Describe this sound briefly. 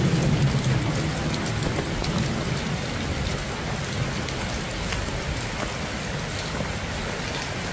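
Steady rain falling, with scattered sharp ticks of single drops hitting close by.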